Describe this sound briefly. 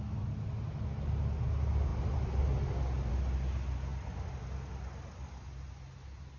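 A motor vehicle passing close by.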